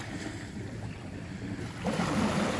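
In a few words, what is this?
waves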